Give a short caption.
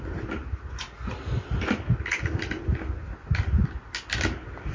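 Small Banbao plastic building bricks being handled and pressed onto a model: irregular light clicks and taps.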